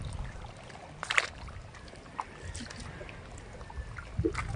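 Shallow seawater lapping among rocks at the shore, over a low rumble, with a few sharp clicks; the loudest clicks come as a pair about a second in.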